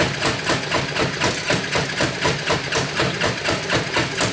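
Honda clone single-cylinder engine on a twin-engine go-kart running roughly with a loud, even knocking, about four knocks a second, over the engine noise. The crew soon finds a shaft key missing.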